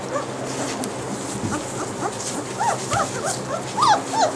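Bernese Mountain Dog puppies, five to six weeks old, whimpering and yipping in short high squeaks. The squeaks are sparse at first and come thicker and louder in the second half.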